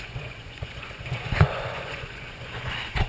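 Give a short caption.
Water splashing and gurgling against the hull of a Hobie Tandem Island sailing kayak under way, muffled through a waterproof camera case.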